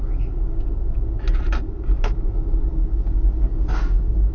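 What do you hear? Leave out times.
Steady low rumble of an Amtrak passenger train car rolling along the track, heard inside the car, with a constant hum, scattered clicks and rattles, and faint voices of passengers.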